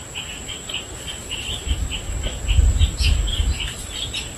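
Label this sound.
bird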